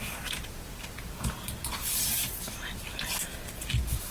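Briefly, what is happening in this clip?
White card being handled and pressed flat on a cutting mat.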